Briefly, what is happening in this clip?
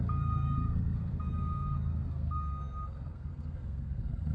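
Cat C5000 propane forklift reversing.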